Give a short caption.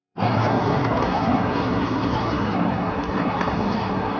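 Onions sizzling in a small cast iron pan on a grill, over a steady low hum.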